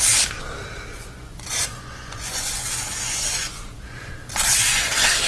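Microtech MSI folding knife's blade slicing through a sheet of lined paper in a paper-cutting test of its edge: several short cutting strokes, then a longer slice near the end.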